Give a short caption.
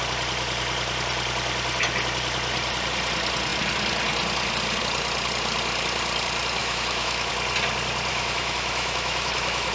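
Allis-Chalmers One-Sixty tractor's three-cylinder diesel engine idling steadily.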